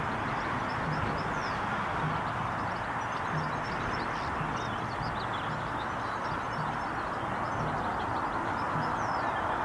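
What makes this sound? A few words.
ambient noise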